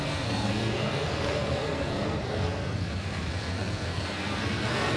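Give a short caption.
Several stock demolition derby cars running at once, their engines revving up and down as they manoeuvre and collide in the arena, with crowd voices mixed in.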